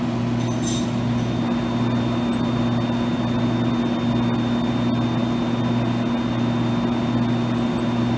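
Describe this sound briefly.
Zeiss coordinate measuring machine running with a steady hum and a faint high whine while its probe measures a milled hole, with a few light ticks.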